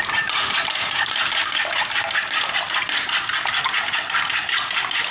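Eggs being beaten in a bowl: a utensil clicking rapidly and continuously against the bowl's sides.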